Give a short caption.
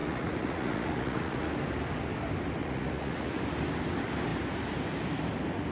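Steady rushing of fast, turbulent water in a large concrete-lined canal running full.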